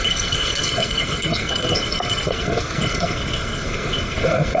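Pack of beagles giving scattered short yelps and bays at a distance while working to pick up a lost rabbit's trail, the sharpest about two seconds in and a quick cluster near the end.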